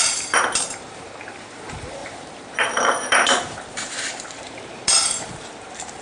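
A metal spoon clinking and clattering a few times as whole black peppercorns are scooped and dropped into a dry frying pan of roasting cinnamon and cloves.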